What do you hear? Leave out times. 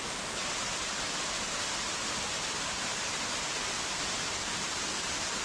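Kiwai waterfall in spate after rain: a loud, steady rush of falling water, with floodwater running across the ground.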